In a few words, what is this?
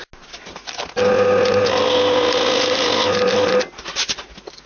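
drill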